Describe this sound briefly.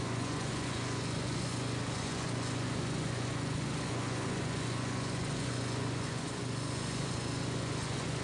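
Tecumseh 5.5 hp single-cylinder snowblower engine running steadily just after a hard start.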